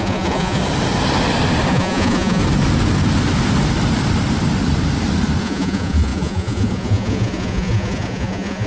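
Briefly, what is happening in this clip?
Scania tanker lorry driving through deep floodwater.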